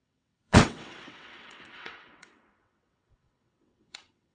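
A single shot from a Molot Vepr AK-47 rifle in 7.62x39, its report echoing and dying away over about two seconds. A short, sharp click follows near the end.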